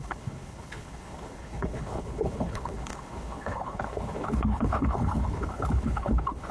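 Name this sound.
speargun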